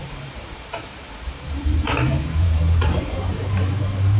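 Scattered keystrokes on a computer keyboard: a few separate clicks, the strongest about halfway through, over a faint low hum.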